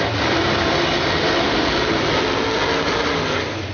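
Drag-race street car's engine at full throttle during a pass, a loud steady note that drops away near the end.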